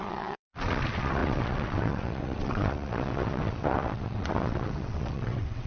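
Wind buffeting the microphone while riding a Kawasaki cruiser motorcycle at road speed, over the steady drone of its engine and tyres. The sound cuts out for a moment just under a second in, then runs on unchanged.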